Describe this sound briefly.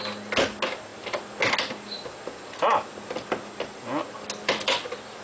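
Irregular sharp metal clicks and knocks from a slide-action baggage-door lock being worked on a 1957 Shasta trailer, with the door pressed against its frame. The latch is not catching and the door won't close all the way.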